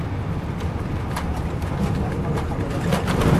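Detroit Diesel Series 60 engine of an MCI D4000 coach, heard from inside the cabin, running with a steady low drone. Sharp rattles and knocks come through over it, once a little under halfway and in a cluster just before the end.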